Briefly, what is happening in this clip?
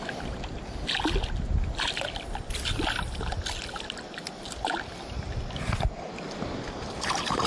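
A hooked smallmouth bass splashing at the surface as it is reeled in, with the reel turning and scattered clicks and knocks from handling the rod and fish.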